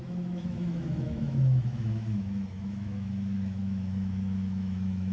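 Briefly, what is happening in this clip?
Lamborghini Aventador SVJ's naturally aspirated V12 running at low speed, its pitch rising several times as it revs and accelerates, with a few abrupt changes in level and pitch.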